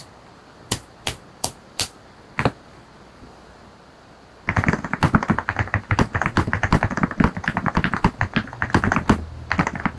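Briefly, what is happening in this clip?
A few scattered sharp clicks.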